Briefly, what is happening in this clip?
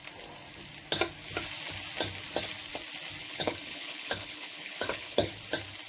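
Diced meat sizzling in hot oil in a metal wok while a metal spatula stirs it, with frequent clinks and scrapes of the spatula against the pan.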